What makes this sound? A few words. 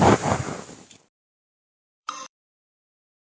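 rustling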